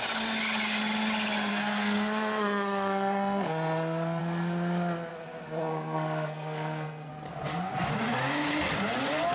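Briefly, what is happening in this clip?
Hill-climb race car engines at full throttle, revving up and dropping in pitch at each gearshift, one car after another.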